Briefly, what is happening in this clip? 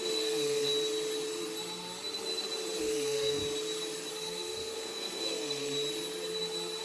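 Bissell PowerForce Helix bagless upright vacuum switched on.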